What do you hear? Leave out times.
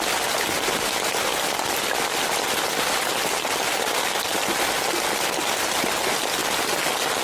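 Steady rain falling: an even hiss with many small drop ticks through it.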